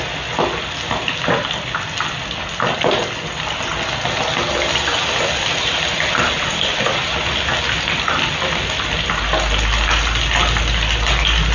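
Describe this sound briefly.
Battered squid rings deep-frying in hot oil in a frying pan.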